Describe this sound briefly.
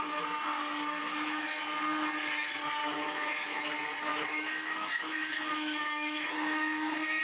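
Chicago Electric oscillating multi-tool with a carbide tile and masonry blade running steadily, its blade vibrating against the old mortar on a floor tile's surface.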